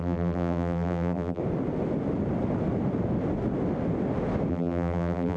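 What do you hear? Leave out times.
Steady wind noise buffeting the camera microphone as it moves at riding speed along a road: a loud, even rush with no engine tone in it.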